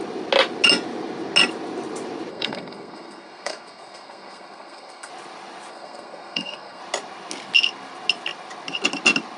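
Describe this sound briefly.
Metal utensils clinking and tapping against a ceramic bowl and cookware at irregular intervals.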